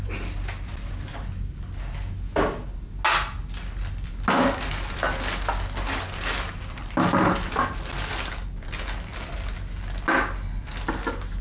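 A plastic carrier bag rustling as groceries are unpacked, with sharp knocks of tins and other items set down on a kitchen worktop. About half a dozen separate knocks, the loudest about four and a half and seven and a half seconds in, over a low steady hum.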